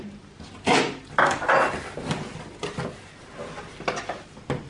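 Cardboard shipping box being opened: a few sharp scrapes and thumps as the taped flaps are torn and pushed open, the loudest about a second in, then fainter rustling of the plastic-wrapped clothing inside.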